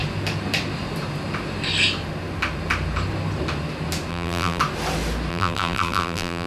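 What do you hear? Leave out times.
A spoon clinking and scraping against a ceramic bowl as baby food, broccoli, is stirred.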